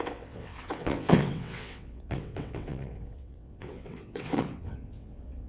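Metal tools of a copper-tube flaring kit clinking and knocking as they are handled in their plastic case: a string of sharp knocks, the loudest about a second in.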